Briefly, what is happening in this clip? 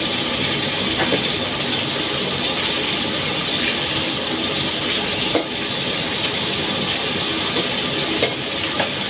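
Shrimp frying in oil in a metal wok: a steady sizzling hiss, with occasional light clicks of a metal spatula against the wok as they are stirred.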